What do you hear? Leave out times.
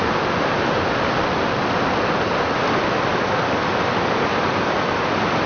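A shallow, rocky stream running over rocks close by: a steady, even rush of water.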